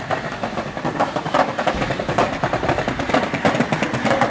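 Skateboard wheels rolling over paving slabs: a fast, uneven clatter of clicks.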